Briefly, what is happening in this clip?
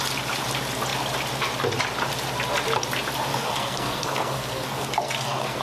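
Hot oil in a deep fryer bubbling and crackling steadily around whole shrimp and battered pieces, a dense run of small pops throughout, over a steady low hum.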